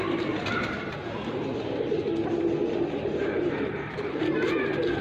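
Domestic pigeons cooing: low, warbling coos repeated and overlapping throughout.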